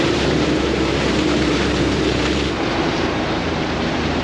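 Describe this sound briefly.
Wind and water rushing past a boat under way, over the steady low hum of its engine as it motor-sails.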